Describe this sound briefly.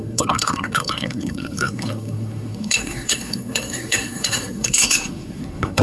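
Tea poured from a metal teapot into a small glass cup, the stream splashing and trickling with sharp little clinks and ticks against the glass.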